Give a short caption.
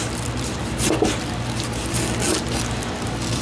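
Long kitchen knife slicing a skate wing into thin strips on a cutting board.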